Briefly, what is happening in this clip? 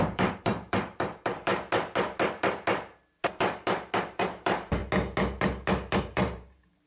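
Hammer tapping a dented sheet-metal panel from an antique TIX coffee grinder against a small anvil to straighten it out.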